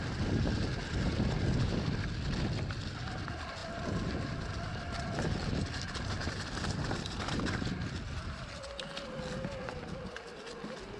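Electric mountain bike ridden over a leafy dirt trail: tyre rumble, rattling and wind buffeting on the microphone, loudest in the first half. Through it runs the Shimano mid-drive motor's thin whine, which drops slowly in pitch over the last few seconds as the pace eases.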